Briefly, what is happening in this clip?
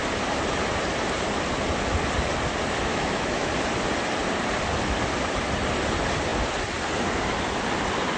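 A rocky mountain river rushing over boulders and rapids: a steady, unbroken rush of water.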